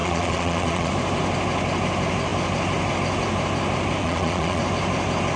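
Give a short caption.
Alsthom AHK diesel locomotive no. 4207 idling steadily while standing still.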